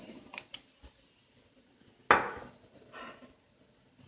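Metal knife blade scraping and tapping against the inside of a stone mortar while mixing a sticky paste with powder, with a few light clicks and one louder knock a little past halfway.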